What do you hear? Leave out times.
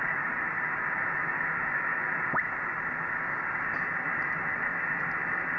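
Kenwood TS-850S HF receiver on 27.580 MHz upper sideband giving a steady rush of band static, with faint steady tones in the hiss.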